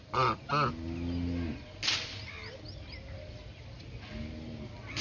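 Domestic geese honking twice in quick succession, then a low drawn-out call. Two sharp loud clicks or snaps cut in, about one and a half seconds in and again near the end.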